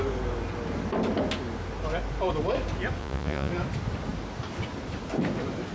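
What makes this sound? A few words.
knocks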